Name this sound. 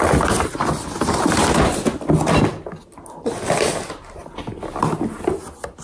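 wrapping paper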